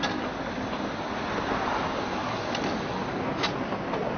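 Steady hiss of rain falling, with a few brief, sharp light clicks scattered through it.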